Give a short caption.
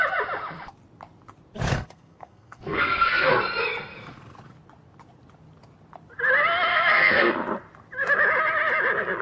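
Horse neighing repeatedly.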